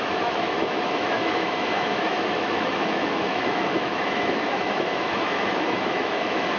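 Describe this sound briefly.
Hankyu Kyo-train electric train running at a steady speed, heard from inside the car: an even rumble of wheels on rail with a faint steady whine.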